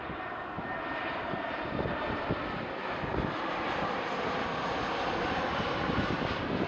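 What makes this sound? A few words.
jet airliner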